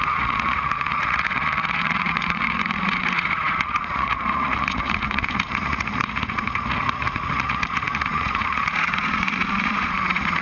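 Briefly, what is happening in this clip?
Racing kart engine running at race pace.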